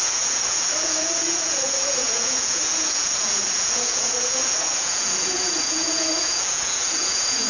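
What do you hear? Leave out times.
Steady high-pitched chorus of insects singing outdoors, unbroken throughout.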